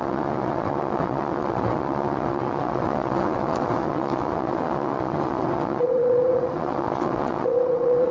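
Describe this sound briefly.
Steady cabin noise inside a Boeing 737 MAX 8 on approach, heard from a window seat beside the wing: the rush of airflow and the CFM LEAP-1B engines.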